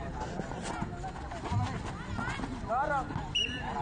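A volleyball rally: hands slapping the ball a few times, the sharpest hit about three seconds in, with short shouts from the players.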